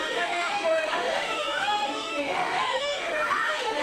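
A crowd of young children talking and calling out all at once, a steady babble of overlapping kids' voices.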